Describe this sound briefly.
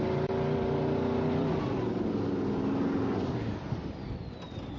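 High-horsepower off-road sand car engine running hard under load, its revs repeatedly climbing and dropping back.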